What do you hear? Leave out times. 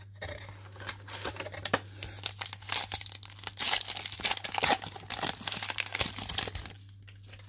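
A foil wrapper of a 2020 Heritage Minor League baseball card pack being torn open and crinkled by hand.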